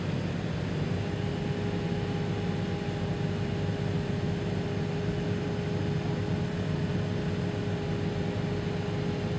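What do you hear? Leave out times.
Steady roar inside the cabin of a McDonnell Douglas MD-83 airliner on approach: its rear-mounted Pratt & Whitney JT8D turbofans and the rush of air over the airframe.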